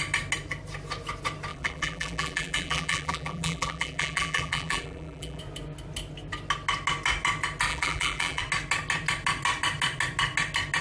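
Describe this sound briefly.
A fork beating eggs, milk and cream in a glass bowl.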